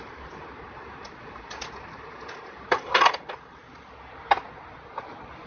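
Small plastic toy pieces clicking and knocking together as they are handled and fitted. There is a louder quick cluster of knocks about three seconds in, and single clicks after it.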